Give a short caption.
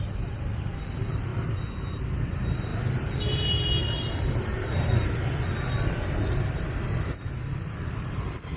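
Dense motorbike and scooter traffic heard from a moving motorbike: a steady low rumble of small engines, tyres and wind.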